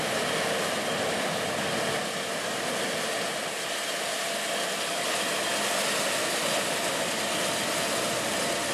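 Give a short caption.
International 856 tractor running under load with a mounted International 234 corn picker-sheller working, harvesting corn: a loud, steady mechanical din with a few held whining tones over it.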